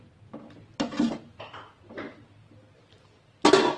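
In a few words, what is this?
ladle and pot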